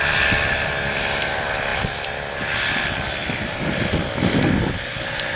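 Paramotor engine and propeller running with a steady drone, mixed with gusts of wind on the microphone.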